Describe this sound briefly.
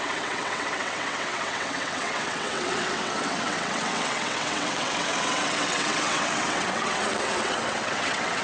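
Steady street traffic noise: a continuous wash of passing motor vehicles.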